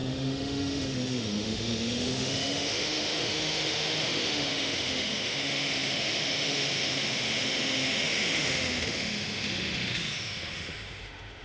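Super stock pulling tractor's turbocharged diesel engine running hard under load on a pull, its pitch wavering, with a loud high-pitched turbo whine and hiss building over several seconds. The sound drops off sharply near the end.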